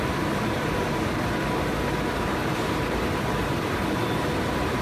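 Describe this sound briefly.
Plastic film blowing machines running in production: a loud, steady mechanical noise with a faint constant whine.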